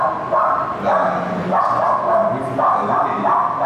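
A man's voice amplified through a public-address system in a reverberant hall, coming in a run of short phrases with the deep bass and treble cut off.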